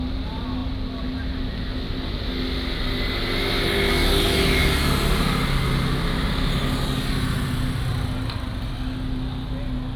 白沙尾觀光港, Hsiao Liouciou Island - In the next port
In the next port
Liuqiu Township, 觀光港路